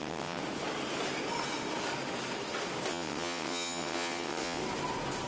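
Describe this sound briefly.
A Scarborough RT Mark I ICTS linear-motor train pulls out and runs past close by. It makes a steady rumble of steel wheels on the rails.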